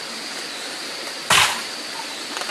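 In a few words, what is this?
knock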